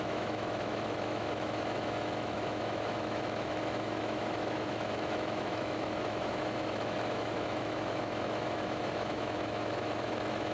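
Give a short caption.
Single-engine light aircraft's engine and propeller droning at a steady, unchanging pitch in flight, heard from inside the cockpit with rushing air behind it.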